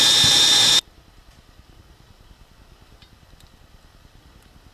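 Wire-feed (MIG) welder's arc running as a loud, steady hiss with a faint whine, cutting off abruptly about a second in. After that only faint room tone with a few light clicks.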